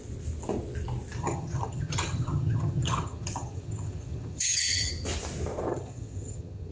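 A dog chewing and crunching treats taken from a hand, heard as a run of small clicks. About four and a half seconds in comes a brief sharp rattle, the loudest sound.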